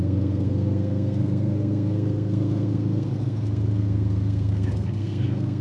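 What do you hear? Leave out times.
A car's engine and road noise, heard from inside the cabin while driving.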